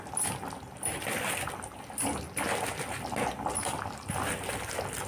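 Boiling gravy in a metal kadhai, with irregular wet bubbling and soft splashes as fried bread manchurian balls are added with a spatula. A sharp metal click comes about three and a half seconds in.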